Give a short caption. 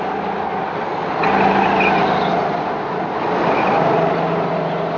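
Go-kart engines running, their pitch rising and falling as they rev up and ease off.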